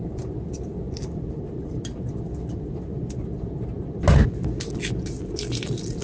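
Boiled egg shells crackling faintly as they are peeled off by hand, with one dull knock about four seconds in and more frequent small cracking clicks after it.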